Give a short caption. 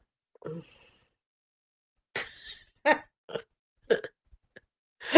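A person's breaths, sighs and short breathy vocal sounds close to the microphone, in scattered bursts.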